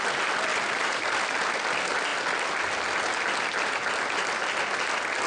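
Audience applauding: many hands clapping, steady throughout.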